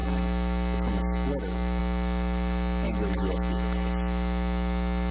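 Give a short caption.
Steady electrical mains hum with a stack of overtones, unchanging in level.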